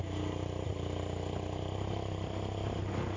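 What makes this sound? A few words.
lawn tractor engine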